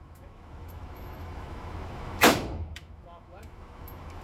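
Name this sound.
gunshot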